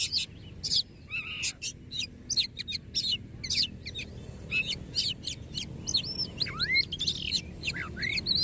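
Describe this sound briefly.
Oriental magpie-robin (kacer) singing vigorously in one continuous run of sharp whistles, rapid clicks and quick up-and-down glides, without a pause.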